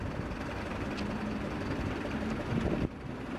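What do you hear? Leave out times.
Street noise of passing public transport vehicles, engine and running noise in several short clips joined by abrupt cuts.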